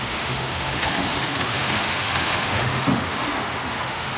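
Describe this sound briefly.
Model train running at speed behind an old Fleischmann class 50 steam locomotive: a steady rolling rattle of wheels on track with a low motor hum.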